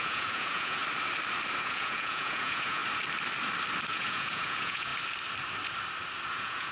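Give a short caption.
Steady rushing noise of a bicycle ride.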